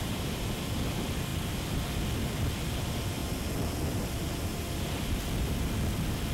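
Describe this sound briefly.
Loud, steady rush of air over a Mini Skywalker FPV plane in flight.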